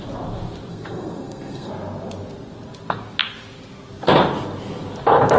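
Pool balls clicking together twice against quiet room tone. About a second later comes a single loud thud that dies away quickly, as the black is potted to end the frame.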